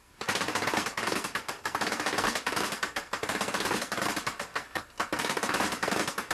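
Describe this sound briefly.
Leather speed bag punched in a fast, continuous combination, rattling against its wooden rebound platform in a rapid, even stream of strikes.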